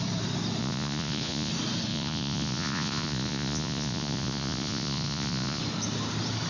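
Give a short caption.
Steady outdoor background: a constant low hum under an even hiss, with a few faint, short high ticks scattered through.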